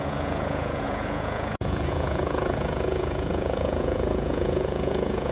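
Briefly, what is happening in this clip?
Rescue helicopter flying low overhead, its rotor beating steadily and loud.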